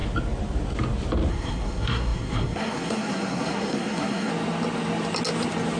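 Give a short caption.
Scattered light clicks and ticks of a Phillips screwdriver working loose the screws that hold the clear plastic blade cover on an automatic saw chain sharpener's grinding head.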